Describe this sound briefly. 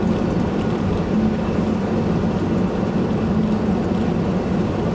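Steady road and engine noise inside a moving car's cabin: tyre roar and a constant low hum at cruising speed.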